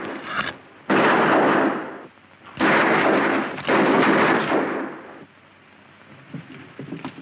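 Four loud gunshots, each cracking sharply and then dying away in a long echo over about a second, spaced a second or so apart. They are followed by a quieter stretch.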